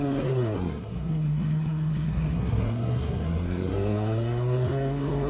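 Pickup truck's engine revving hard during a burnout. The revs climb and drop away about half a second in, hold steadier for a while, then climb again and fall off near the end.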